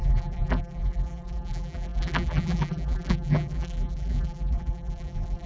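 A few soft rustles and light taps from a hand petting a cat on a woven mat in a wire crate, as the cat swats at the hand, over a low steady hum.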